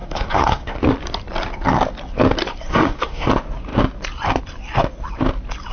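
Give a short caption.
Clear ice cubes being bitten and chewed close to a clip-on microphone.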